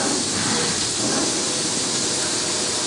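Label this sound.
CNC machining center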